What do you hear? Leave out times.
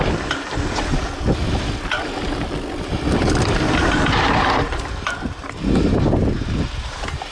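Mountain bike ridden fast over a dirt trail: wind buffeting the camera microphone in a heavy rumble, with the tyres and the bike's chain and parts rattling and clicking over the bumps.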